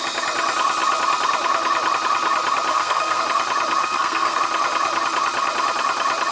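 ToAuto 4500 PSI PCP high-pressure air compressor running loud and steady under load near the top of its fill, close to its automatic cut-off: a fast, even pulsing with a steady whine and hiss.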